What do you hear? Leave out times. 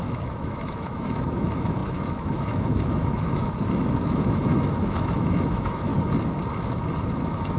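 Wind and road noise of a moving bicycle picked up by a handlebar-mounted camera: steady tyre rumble and rattle.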